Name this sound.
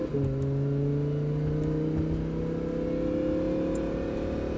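car engine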